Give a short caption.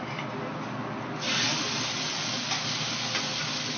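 Thick Kobe beef steak sizzling on a hot steel teppanyaki griddle.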